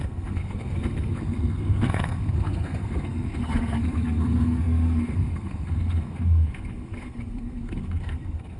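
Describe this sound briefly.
Steady low rumble of a double-decker tour bus under way, heard from its upper deck, with engine drone and road noise and a few short knocks.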